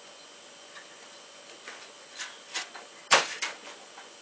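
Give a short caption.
Hand pop-rivet tool being squeezed to set a 5/32 aluminum rivet in an aluminum window frame: a series of sharp metal clicks and snaps at irregular intervals.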